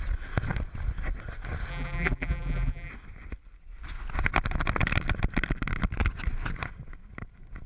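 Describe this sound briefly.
Rubbing, bumping and rumbling of a GoPro strapped to a small dog's back, its fur brushing over the case and the camera jostling as the dog moves.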